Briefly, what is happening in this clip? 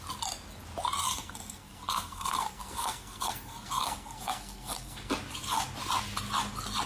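Close-miked biting and chewing of soft, green layered flower-shaped cakes: a dense, uneven run of small clicks and crunches.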